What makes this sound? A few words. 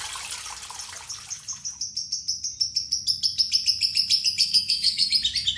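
lovebird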